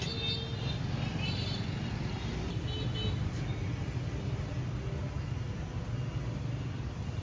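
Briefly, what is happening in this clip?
Steady low rumble of street traffic.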